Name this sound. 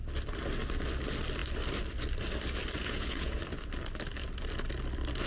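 paper packaging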